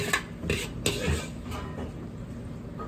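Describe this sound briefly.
Large metal ladle scraping and clanking against a big wok as fried rice is scooped out, in two runs of quick strokes.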